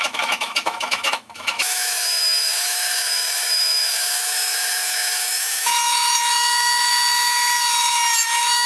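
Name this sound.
belt sander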